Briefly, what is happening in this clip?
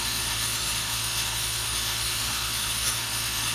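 Automated rearview-mirror assembly machine running amid steady factory machinery noise, with a few sharp mechanical clicks and knocks scattered through.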